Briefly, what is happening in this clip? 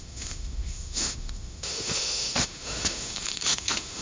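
Wind buffeting the microphone in a steady low rumble.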